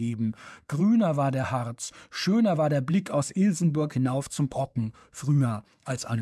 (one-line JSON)
{"title": "ilsenburg - an der tanke", "date": "2009-08-08 22:19:00", "description": "Produktion: Deutschlandradio Kultur/Norddeutscher Rundfunk 2009", "latitude": "51.87", "longitude": "10.69", "altitude": "225", "timezone": "Europe/Berlin"}